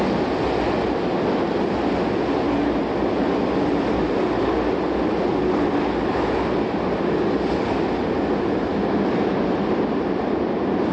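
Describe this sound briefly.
Tokyu 5050 series electric train pulling away.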